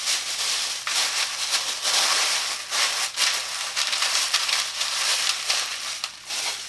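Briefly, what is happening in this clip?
Thin HDPE plastic grocery bags crinkling and rustling as they are crumpled and pressed by hand into a parchment-lined baking pan, in an irregular stream of sharp crackles.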